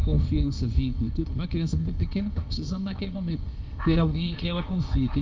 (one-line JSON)
{"title": "São Félix, BA, Brasil - Domingo no Porto", "date": "2014-03-23 18:15:00", "description": "Contos, Cantos e Acalantos: Apresentação da Canastra Real no Projeto Ourua (Casa de Barro) no Porto de São Félix. Gravado com Tascam DR 40.\nPaulo Vitor", "latitude": "-12.61", "longitude": "-38.97", "altitude": "6", "timezone": "America/Bahia"}